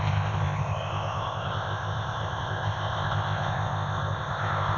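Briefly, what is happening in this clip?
Belarus 510 tractor diesel engines running steadily at a low, even pitch while coupled to a loaded sugarcane trolley.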